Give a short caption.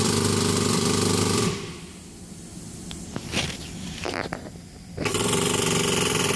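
Air-over-hydraulic jack's air-driven pump running with a fast, even buzz as it jacks up the front of a semi truck.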